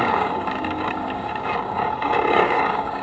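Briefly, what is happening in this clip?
A vehicle's engine running steadily as it creeps along at walking pace.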